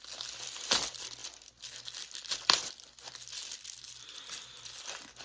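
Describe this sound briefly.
Shipping package being handled and opened: packaging crinkling and tearing.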